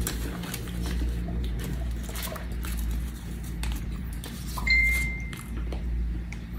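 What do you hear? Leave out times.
Eating at a table.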